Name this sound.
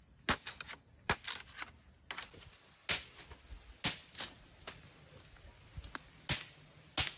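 chopping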